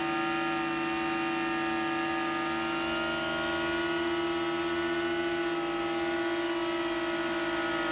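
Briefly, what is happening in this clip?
Oshima VX330 brush cutter's two-stroke petrol engine running off load at high revs.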